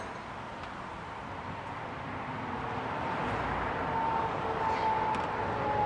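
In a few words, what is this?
metal clang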